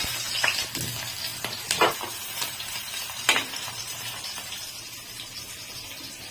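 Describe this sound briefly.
Chopped onion, garlic and green chillies going into hot oil in an aluminium kadhai.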